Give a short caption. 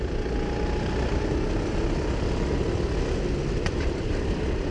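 Go-kart engine running under the driver's seat as the kart laps the track, its revs rising and falling through the corners and straights.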